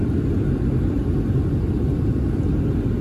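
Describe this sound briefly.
Steady, loud low rumble inside the cabin of a Boeing 737-700: the CFM56-7B turbofan engines and rushing air under power.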